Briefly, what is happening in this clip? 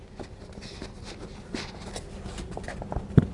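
Rustling and light clicks and knocks of a tablet's folding keyboard case being handled and opened out.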